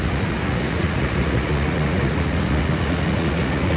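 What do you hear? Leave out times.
Freight train passing at speed: a long string of box wagons rolls by with continuous wheel-and-rail rumble. Through the first two-thirds a low diesel-locomotive drone and steady tones are heard, fading out as the locomotives move away.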